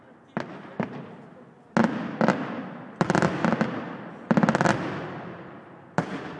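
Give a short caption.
Aerial fireworks display: a rapid series of shell bursts, sharp bangs coming in quick clusters, each trailing off in a long rolling echo.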